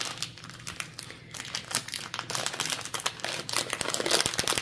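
Clear plastic packaging crinkling and crackling in the hands as it is handled and opened. The crackles come thick and fast, denser in the second half.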